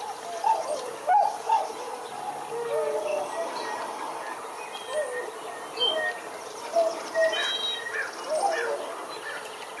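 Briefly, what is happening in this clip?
A flock of swans calling on the water.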